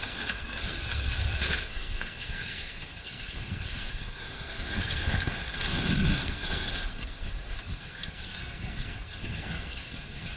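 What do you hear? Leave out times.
Dog sled gliding over packed snow: a steady hiss and scrape of the runners, with occasional low bumps and knocks as the sled rides over the uneven trail.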